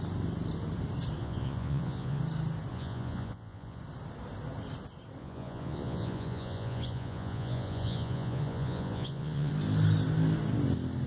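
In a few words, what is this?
saffron finch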